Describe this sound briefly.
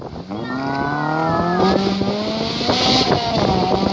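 Rally car engine accelerating hard on the approach.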